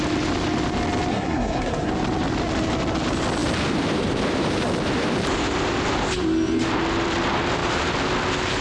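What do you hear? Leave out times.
Motorcycle engine running at a steady cruising speed on the road, its note holding one pitch and slowly drifting upward, with wind rushing over the microphone.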